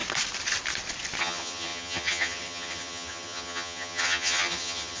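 A paper CD booklet insert being folded and handled: scattered rustles and small crisp clicks of the paper, with a burst of crinkling about four seconds in.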